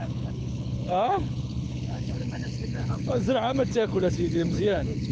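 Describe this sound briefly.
Intermittent talking over a steady low engine hum that runs without a break.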